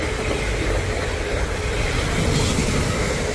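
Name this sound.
freight train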